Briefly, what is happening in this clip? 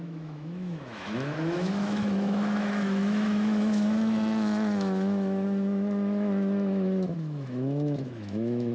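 Ford Fiesta rally cars at full throttle on a gravel stage, the engine note climbing and dropping again and again with gear changes.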